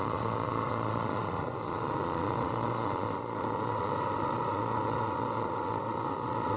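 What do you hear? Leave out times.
Engine of a cruise ship's tender boat running steadily under way, with a steady high whine and the wash of water along the hull.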